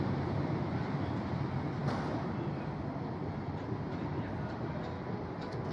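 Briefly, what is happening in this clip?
Siemens Combino Plus light-rail tram running past close by, a steady rumble of steel wheels on rails.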